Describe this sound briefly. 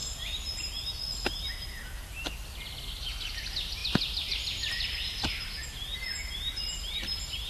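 A hoe chopping into grassy soil.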